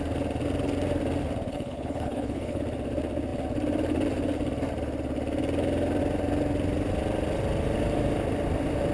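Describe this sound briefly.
Dual-sport motorcycle engine running steadily under way on a gravel road, with rough-road tyre rumble and wind noise.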